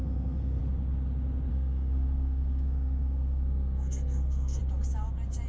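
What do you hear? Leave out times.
Heavy truck's diesel engine running under way, heard inside the cab as a steady low drone.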